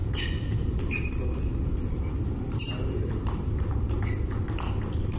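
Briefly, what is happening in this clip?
Table tennis rallies: the ball clicks sharply off the rubber bats and bounces on the table in quick succession, with a few short breaks between points.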